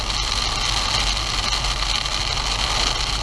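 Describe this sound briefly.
Steady, loud road and engine noise from inside a car driving on a wet road, with a heavy low rumble.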